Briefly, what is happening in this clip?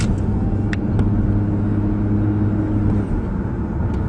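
Chrysler Sebring driving, heard from inside the cabin: steady engine and road rumble.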